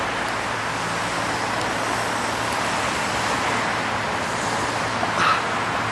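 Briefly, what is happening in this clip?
Steady road-traffic noise with a low, even hum underneath.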